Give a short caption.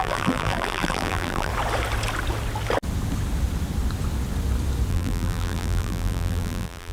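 Canoe and kayak paddles dipping and splashing in calm river water over a steady low rumble.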